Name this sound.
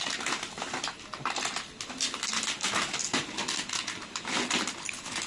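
plastic wrapper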